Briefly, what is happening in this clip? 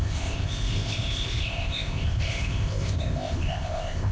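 Birds calling over and over in short rising-and-falling notes, with a few higher chirps, over a steady low rumble.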